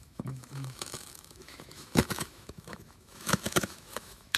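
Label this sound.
tape tearing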